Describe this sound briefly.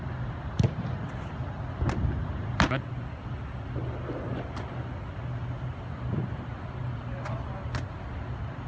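Steady low hum inside an air-supported indoor training dome.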